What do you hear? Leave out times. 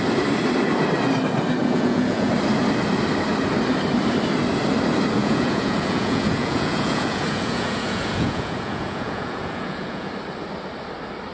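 A freight train of empty stake wagons rolls past, its wheels running on the rails.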